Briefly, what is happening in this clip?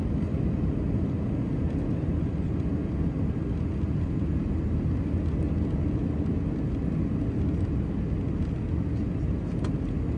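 Airbus A319 cabin noise heard from a window seat over the wing on final approach: the engines and the airflow past the fuselage make a steady, even low rush that holds the same level throughout.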